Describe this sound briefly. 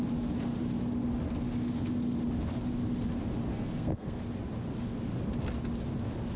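Evinrude 90 HO outboard motor running steadily as the boat cruises, with heavy wind buffeting on the microphone.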